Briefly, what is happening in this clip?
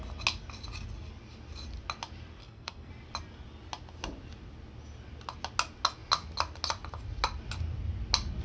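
Plastic toy spoon clicking and tapping in a small plastic toy pot as a toddler stirs.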